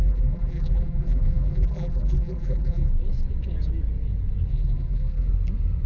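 A car driving along a mountain road, heard from inside the cabin: a steady, loud low rumble of engine and road noise.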